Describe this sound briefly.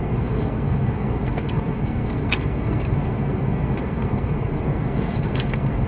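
Hunting catapult shot fired from a car window.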